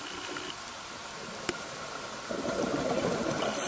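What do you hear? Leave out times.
Scuba diver breathing through a regulator underwater.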